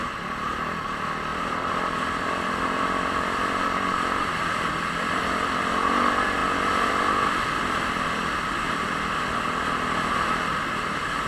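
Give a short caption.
Dirt bike engine running hard at speed, heard from a helmet camera, its note rising and falling with the throttle.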